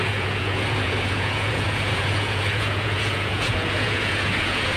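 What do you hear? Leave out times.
Steady low mechanical hum with an even wash of noise, the room sound inside a railway coach.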